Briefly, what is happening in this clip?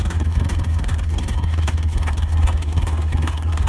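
Engine of a 1917 Fitch Four Drive 20-35 tractor idling steadily, with a strong low hum and an even, regular beat.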